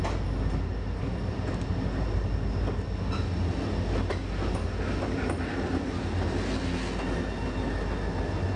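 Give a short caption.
Four EMD SD40-2 diesel locomotives with 16-cylinder two-stroke engines approaching and drawing alongside at the head of a loaded coal train. Their steady heavy rumble grows louder as they near.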